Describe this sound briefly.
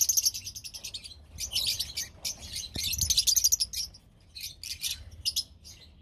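A flock of lovebirds, mostly Fischer's lovebirds, chattering together in a constant high-pitched twittering.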